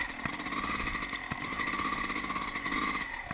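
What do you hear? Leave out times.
Dirt bike engine running under changing throttle while riding, its pitch rising and falling.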